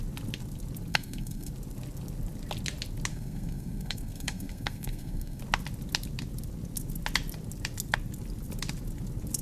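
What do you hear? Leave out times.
Birch logs burning in a fireplace: irregular crackles and sharp pops over a steady low rumble of flame.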